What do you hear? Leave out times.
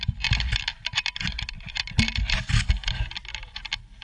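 Wind buffeting a small camera's microphone on open ice: an uneven, gusting low rumble broken by frequent sharp crackles and knocks.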